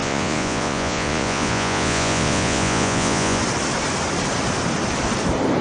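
Steady rush of whitewater rapids on a grade 3/4 river section around a kayak, with some wind on the microphone.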